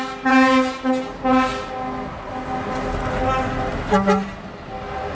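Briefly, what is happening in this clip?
Lorry horns sounding long, sustained chord-like blasts as convoy trucks pass.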